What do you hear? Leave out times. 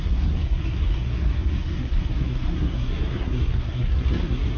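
Outdoor wind rumbling steadily on the microphone.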